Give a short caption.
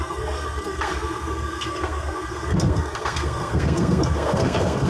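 Chili crab frying in a wok over a gas burner.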